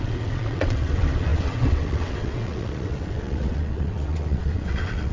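Steady low rumble of a tour bus on the road, heard from inside the bus through a phone's microphone, with a single sharp click about a second in.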